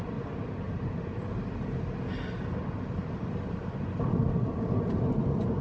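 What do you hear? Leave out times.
Car driving at freeway speed, heard from inside the cabin.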